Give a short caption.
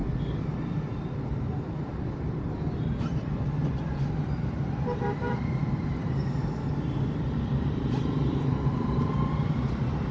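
Steady engine and road hum heard inside a Tata car's cabin in slow city traffic.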